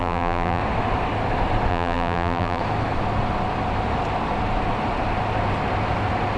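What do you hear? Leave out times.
Airbus A300-600 freighter's two Pratt & Whitney PW4158 turbofans running at taxi power: a steady jet whine over a rumble.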